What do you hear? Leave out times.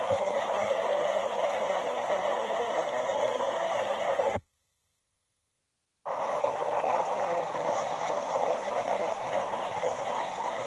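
TER regional train passing through a station at speed: a steady rushing noise of wheels on rails.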